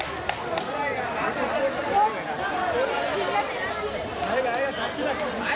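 Overlapping chatter of several men's voices, with a few sharp clicks near the start and again near the end.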